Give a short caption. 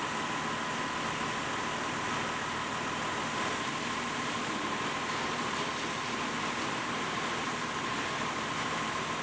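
A fire engine's engine running steadily to drive its pump: a constant drone with a steady high whine, mixed with the hiss of water from the hose nozzle playing on the burning car.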